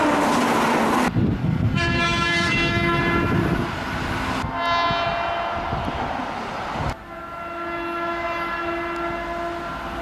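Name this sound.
train horn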